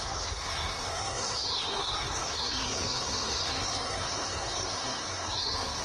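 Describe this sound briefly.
Woodland birds singing and calling.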